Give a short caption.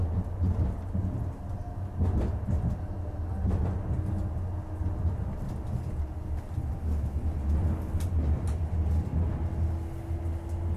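Stadler Citylink Class 399 tram-train running, heard from inside the passenger saloon: a steady low rumble.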